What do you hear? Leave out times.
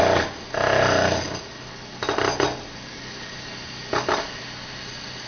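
Electric jackhammer hammering in bursts.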